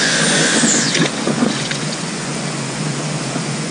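Baitcasting reel's spool whirring as line pays out on a cast, the whir falling in pitch over about a second and ending with a couple of short clicks.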